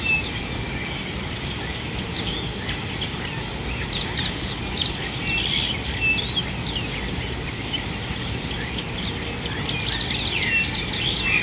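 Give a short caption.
Steady high-pitched insect drone with many short bird chirps and calls scattered throughout, over a low steady background rumble.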